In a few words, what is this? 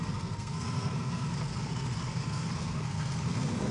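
car engine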